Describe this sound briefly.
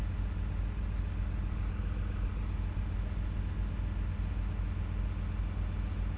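Heavy diesel engine idling steadily at a low, even pitch.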